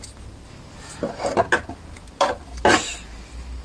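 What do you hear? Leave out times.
A grease gun hose and its metal coupler being handled: a series of short, sharp clicks and knocks.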